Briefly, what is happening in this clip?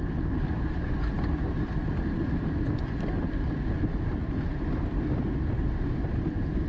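Steady wind rush and road noise from a racing bicycle at speed, heavy on a bike-mounted camera's microphone.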